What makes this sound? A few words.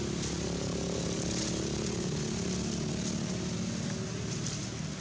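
engine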